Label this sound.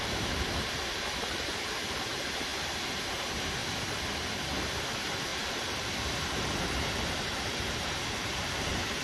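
waterfall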